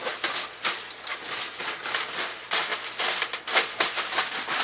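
Large scissors cutting through crumpled aluminum foil: a rapid, irregular run of crisp snips and crackles as the foil crinkles around the blades.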